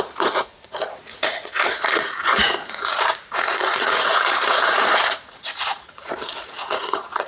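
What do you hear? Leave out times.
White tissue packing paper being unwrapped and crumpled by hand.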